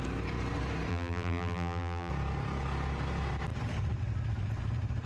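A motor vehicle's engine running steadily: a loud, even low hum under a rushing noise.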